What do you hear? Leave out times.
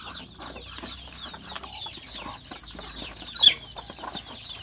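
A flock of young chickens and Muscovy ducks feeding together, with a steady stream of short, high, falling peeps, clucking, and the tapping of beaks pecking at feed.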